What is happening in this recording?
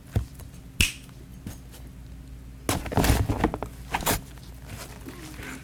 Flesh Slice and Slash
Various takes of flesh being slashed and sliced. Created by slashing at a watermelon with a butter knife.
We ended up using this in a horror slasher film when the killer slices a victim's neck.
splat, slicing, bloodsplat, horror, knife, foley, blood, squelch, flesh, slash, horror-effects, intestines, slice, slasher, horror-fx, death, gore